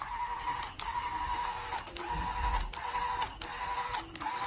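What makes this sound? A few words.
electric drill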